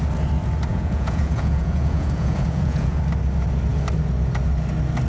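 Car cabin noise while driving on a rough mountain road: a steady, loud low rumble from the engine and tyres, with scattered sharp ticks and rattles.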